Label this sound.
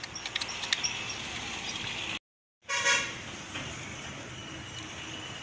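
tools, car horn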